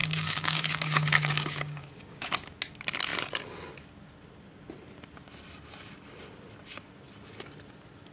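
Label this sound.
foil wrapper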